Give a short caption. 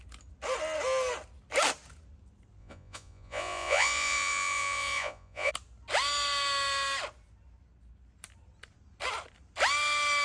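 21 V brushless cordless drill run in short bursts as it drives screws into a wooden plank. After a quieter stretch, it is run free in several separate trigger pulls, each rising quickly to a steady whine.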